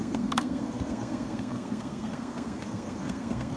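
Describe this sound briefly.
Miniature Class 47 locomotive on 5-inch gauge track approaching and running past.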